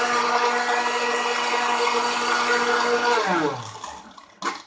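Khind electric blender running steadily, churning a watery spice paste, then switched off about three and a half seconds in, its motor falling in pitch as it winds down. A single short knock follows near the end.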